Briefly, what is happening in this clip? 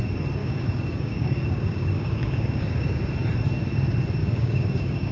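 Steady low rumble of outdoor background noise, with a thin, high-pitched steady whine above it and a few faint clicks.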